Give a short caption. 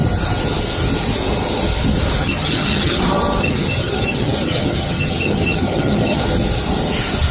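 Steady hiss and rumble of running injection molding machinery.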